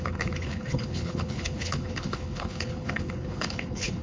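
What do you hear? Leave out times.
A cat eating wet food from a ceramic bowl: irregular small wet clicks and smacks of chewing and licking, over a faint steady hum.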